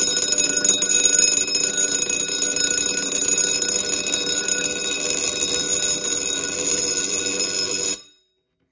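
Simplex vibrating fire alarm bell ringing continuously, its hammer rapidly striking the cast iron gong while the hammer-height adjustment screw is turned to tune it in. The ringing cuts off suddenly about eight seconds in.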